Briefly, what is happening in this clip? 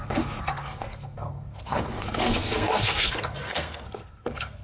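Old wiring and a plastic line being pulled and worked free along a pickup's steel chassis rail by hand: scattered scrapes, rustles and clicks.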